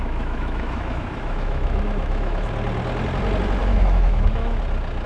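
Car on the move: a steady low rumble of engine and road noise, swelling briefly about three and a half seconds in.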